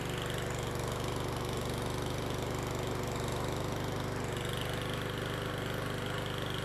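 Craftsman gas push mower's MTD single-cylinder OHV engine running loud and steady, just after it started on the first pull at its first start of the season following a winter in storage.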